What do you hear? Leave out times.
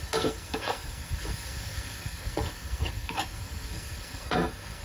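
Pad Thai stir-frying in a wok: oil sizzling steadily while a metal spatula stirs and tosses the ingredients and rice noodles.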